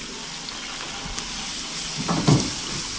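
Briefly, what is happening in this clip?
Meat sizzling as it cooks, a steady hiss.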